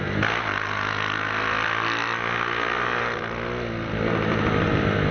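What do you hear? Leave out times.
Honda CG 150 Titan's single-cylinder four-stroke engine running through a short straight-through exhaust pipe, loud and frantic. The pitch climbs repeatedly as it accelerates, with several brief dips where the revs drop between gears.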